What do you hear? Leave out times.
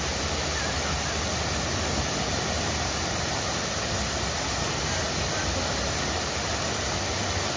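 Large fountain's water jets spraying and splashing back into the pool, a steady rushing hiss with a low uneven rumble underneath.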